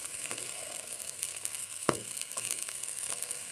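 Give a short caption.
Rice, lentils and spices sizzling in oil in a pot while being stirred with a wooden spatula.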